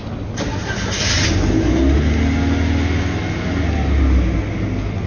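Car engine running close by, a low steady hum for about three seconds that drops away near the end, after a short hiss about a second in.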